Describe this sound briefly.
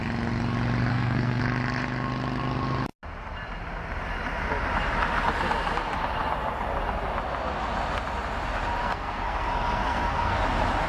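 Diesel locomotive running at low speed through a rail yard, a steady engine hum.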